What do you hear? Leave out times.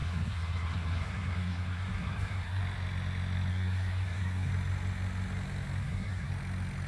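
A steady, low mechanical drone, like a motor running at constant speed, with a faint hiss above it.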